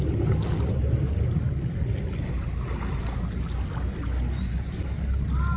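Steady low rumble of harbour ambience, with a gull's arched, rising-and-falling call near the end.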